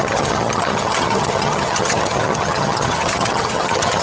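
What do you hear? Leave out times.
Rain falling steadily alongside a crackling wood fire: an even hiss of rain with frequent small crackles and a few louder pops from the fire.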